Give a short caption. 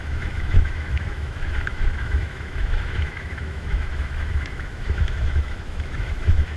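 Skis sliding and scraping over packed snow on a downhill run.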